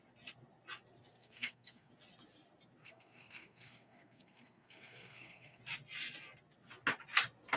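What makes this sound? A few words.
craft knife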